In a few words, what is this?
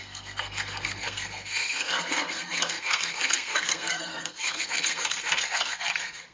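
steel plate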